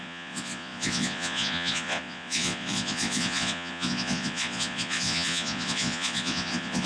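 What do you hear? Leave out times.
Typing on a computer keyboard: quick runs of key clicks, with short pauses.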